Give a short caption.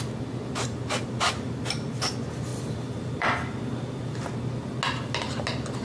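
Kitchen handling sounds: a string of light clicks and knocks.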